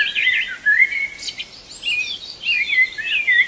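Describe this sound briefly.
Small birds chirping in quick twittering flurries.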